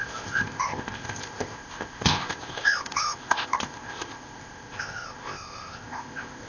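Two puppies play-fighting, giving short high squeaks and yips over scuffling clicks, with a sharp knock a little over one and a half seconds in. Near the end comes a pair of longer whines.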